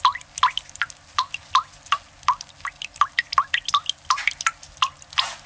water dripping from a leaky faucet into a pan of water